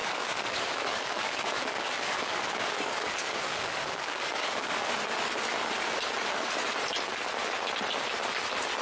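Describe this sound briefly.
Food frying in hot oil in a pan.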